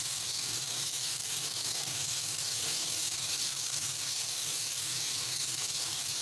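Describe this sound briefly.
Lego pneumatic inline-12 engine with a scotch-yoke crank running on compressed air: a steady hiss of air over a fast clatter from its cylinders and linkages.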